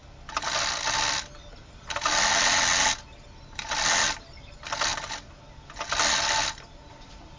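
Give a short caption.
Electric sewing machine stitching a curved seam around two layered fabric circles.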